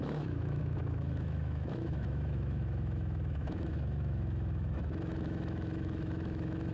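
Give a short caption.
Yamaha Raptor 700R's single-cylinder four-stroke engine running under load during a trail ride.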